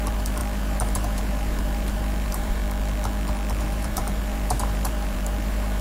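Computer keyboard being typed on: irregular, scattered keystroke clicks, over a steady low hum.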